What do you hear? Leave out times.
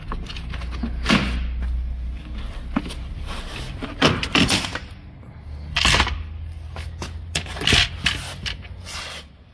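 Scattered sharp knocks and clunks over a low rumble.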